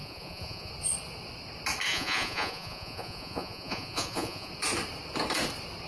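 Light clicks and knocks of hands fitting bracket and bolt parts at the front of an ATV. They come in two short clusters, about one and a half seconds in and again about four and a half seconds in, with a few faint ticks between.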